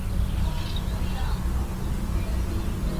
putscheid, town center, siesta silence
In the center of the town at siesta time. Passengers walking by on the footwalk - a distant dog barking, overall birds, a door - a car vanishing in the valley - a boy with a dog.
Putscheid, Ortszentrum, Mittagsruhe
Im Zentrum des Ortes zur Mittagszeit. Leute laufen auf einem Fußweg vorbei - in der Ferne bellt ein Hund, Vögel überall, eine Tür - ein Auto verschwindet im Tal - ein Junge mit einem Hund.
Putscheid, centre-ville, le silence à l’heure de la sieste
En centre-ville à l’heure de la sieste. Des piétons marchent sur le trottoir – un chien aboie dans le lointain, des oiseaux partout – une voiture qui part en direction de la vallée – un enfant avec un chien
Project - Klangraum Our - topographic field recordings, sound objects and social ambiences
4 August 2011, 19:22